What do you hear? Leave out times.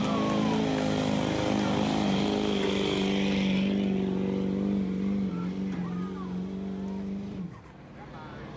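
Chevrolet diesel pickup truck engine revved up and down several times.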